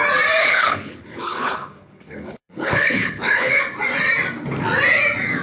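Large White Yorkshire pigs squealing loudly as they are grabbed and lifted down off a truck by hand: one long shrill squeal, a shorter one, then a run of squeals close together in the second half.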